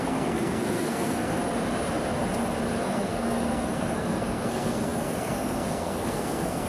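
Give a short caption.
PL42AC-hauled NJ Transit passenger train pulling into the station and braking to a stop.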